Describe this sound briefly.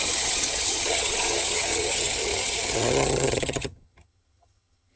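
Cordless electric ratchet running continuously, driving in the 10 mm bolts that hold the head unit.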